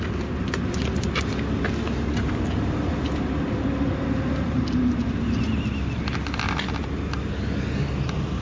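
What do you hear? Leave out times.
Steady low rumble of outdoor traffic, with scattered light clicks and clinks from the angler's tackle as he walks.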